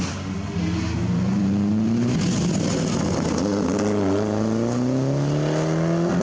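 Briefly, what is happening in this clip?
Mitsubishi Lancer Evolution rally car's turbocharged four-cylinder engine accelerating hard as the car passes and pulls away. The engine note climbs and drops back at each of several upshifts.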